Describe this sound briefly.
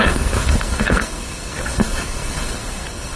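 Live blue swimming crabs being handled and sorted by hand: shells scraping and clattering against each other and against plastic baskets.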